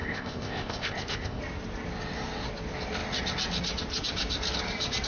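Wooden stylus scratching the black coating off a scratch-art card in quick back-and-forth strokes. The scraping is faint at first, then grows louder and steadier about three seconds in, at about five strokes a second.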